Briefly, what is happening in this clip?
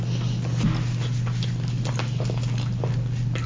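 Close-up eating sounds: bites and chewing of chicken wings and pizza, with scattered small crunches and wet mouth clicks over a faint steady low hum.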